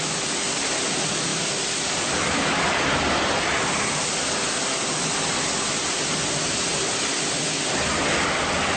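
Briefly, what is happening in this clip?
Industrial vacuum cleaner (MaxVac Compact 110 on a stationary suction pipeline) sucking spilled animal feed off the floor through a hose and floor nozzle: a loud, steady rush of air with a faint hum under it. The hiss swells and falls back several times as the nozzle is worked over the feed.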